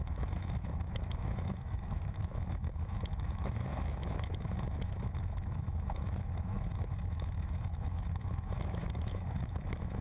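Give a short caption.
Snowmobile engine running steadily as the sled is ridden over bare ground and snow patches, heard close up from a camera on the sled.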